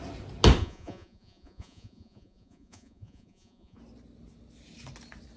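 A single sharp thump just under a second in, then faint clicks and rustles of Pokémon trading cards being flipped through by hand.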